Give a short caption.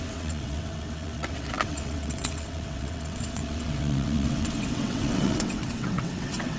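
Scattered metallic clinks and taps of hand tools and small chainsaw parts being handled on a steel workbench during disassembly.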